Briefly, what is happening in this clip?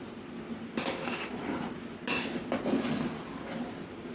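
Metal spoon scraping and clinking against a metal cooking pot while mixing cooked rice.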